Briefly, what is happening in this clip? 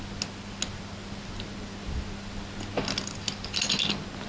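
Cast metal pieces of a Hanayama Cast Padlock puzzle clicking and tapping against each other as they are turned and slid in the hands.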